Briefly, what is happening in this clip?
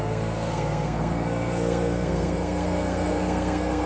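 Mercruiser MPI sterndrive boat engine throttled up from idle.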